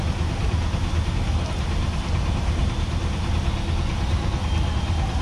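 Steady low rumble with an even hiss over it, the dosa sizzling on a hot iron griddle.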